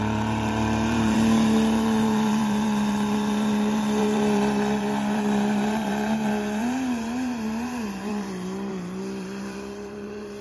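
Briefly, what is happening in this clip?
Super modified four-wheel-drive pulling tractor's engine running at high, steady revs under full load as it pulls the sled, fading as it moves away down the track.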